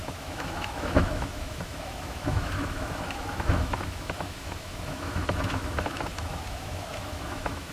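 Onboard camera of a high-altitude balloon payload: a steady low rumble of air buffeting the housing. Scattered light knocks and clicks come from the payload as it swings and turns, the loudest about half a second in and near three and a half seconds in.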